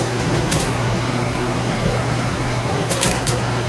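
A few light clicks and plastic rustles as small crankbait lures in clear plastic bags are handled: one click just before a second in and a quick cluster about three seconds in, over a steady low hum.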